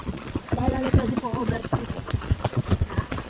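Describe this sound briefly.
Horse hooves clip-clopping at a walk on a dusty dirt trail, a steady run of uneven knocks, with voices talking now and then.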